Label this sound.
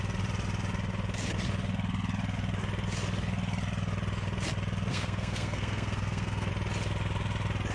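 snowblower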